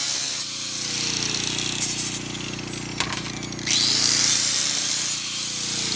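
Makita angle grinder running with an abrasive disc against a sheet of 16-gauge steel, sanding its face: a steady motor hum with a hiss of disc on metal that swells right at the start and again about four and a half seconds in.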